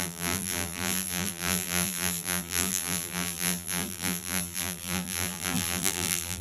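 Portable cement mixer turning while tipped to pour wet concrete: a rhythmic scraping churn of concrete in the drum, about three to four strokes a second, over a steady low motor hum.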